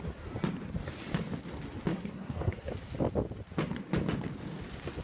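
Aerial fireworks bursting overhead: a rapid, irregular series of bangs and crackles.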